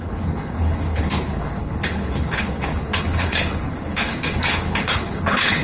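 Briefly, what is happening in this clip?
Irregular metallic clicks and knocks of a hand tool and fasteners as a pellet stove's convection blower motor is snugged down in its steel housing.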